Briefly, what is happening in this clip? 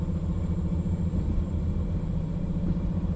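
KiHa 40-1700 diesel railcar under way, heard from inside the car: the underfloor diesel engine's steady drone and running noise, growing slowly louder.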